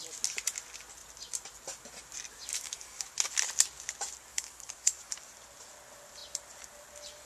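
Instant-coffee sachets rustling and crinkling in the hands, with scattered light clicks and a denser flurry about three and a half seconds in.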